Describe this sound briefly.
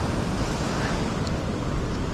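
Ocean surf washing up a sandy beach, a steady rushing noise with wind rumbling on the microphone.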